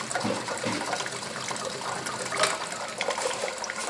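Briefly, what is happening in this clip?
Steady rush of running water from the pumped cooling line of an antique Essex hot air (Stirling) engine, with irregular light clicks and knocks from the engine as it is flicked over by hand and its flywheel spins.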